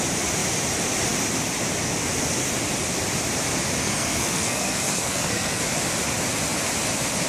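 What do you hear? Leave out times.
South Esk River in flood rushing through the rocky rapids of Cataract Gorge: a loud, steady rush of churning whitewater.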